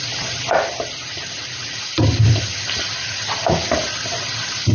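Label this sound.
kitchen sink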